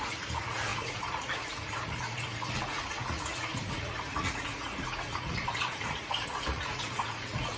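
Water running steadily down a small sluice box's mat into a tub of water while black-sand concentrates are run through it, faint, with a steady low hum underneath.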